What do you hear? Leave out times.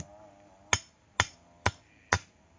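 Wooden stake being driven into the ground with blows from a small hand tool.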